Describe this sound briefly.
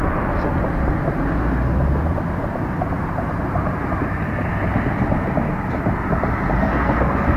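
Wind buffeting an action camera's microphone outdoors: a steady rushing noise with an uneven low rumble that swells and fades, and no distinct events.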